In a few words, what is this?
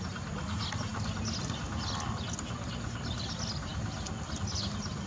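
birds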